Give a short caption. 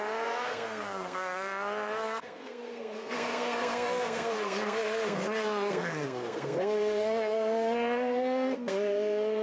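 Rally car engines revving hard: a small hatchback accelerating out of a hairpin, its revs climbing and dropping through gear changes.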